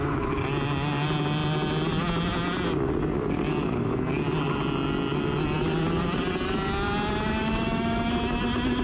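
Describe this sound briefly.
Racing kart engine revving hard.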